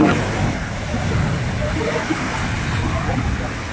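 Sea waves breaking on a rock breakwater, with foaming surf washing between the boulders. It is loudest right at the start as a wave crashes, then settles into a steady wash.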